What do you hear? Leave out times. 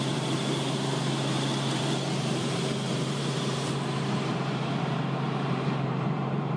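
A small helicopter's engine and rotors running in flight, heard from inside the cabin as a steady, loud drone with a constant low hum.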